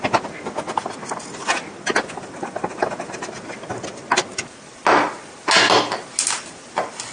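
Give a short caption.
Screws being driven into threaded inserts with a long driver tool, fastening a wooden wasteboard to a CNC router bed.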